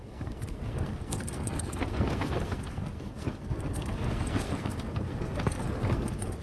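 Tent fabric flapping and rattling in strong wind, with irregular sharp snaps over a steady low wind rumble.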